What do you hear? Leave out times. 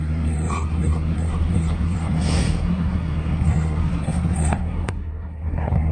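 Thai Ridgeback puppies whimpering in short high calls, frightened by the noise, over a steady low engine drone from tree-removal machinery.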